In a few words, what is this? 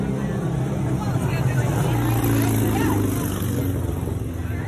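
vehicle engine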